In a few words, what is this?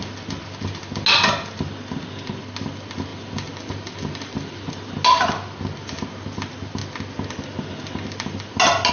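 cooking utensils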